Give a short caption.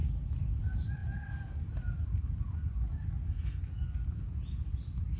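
Soft clicks and scrapes as a Persian melon is worked by hand, over a steady low outdoor rumble.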